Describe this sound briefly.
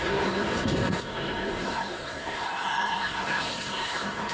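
Hand tools fastening bolts on a steel thresher frame: scattered metallic clicks and scraping, over a steady faint hum.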